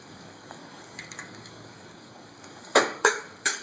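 Four sharp slaps in quick succession near the end, a toddler's cream-cheese-covered hands hitting a plastic high-chair tray, after a few seconds of quiet room tone.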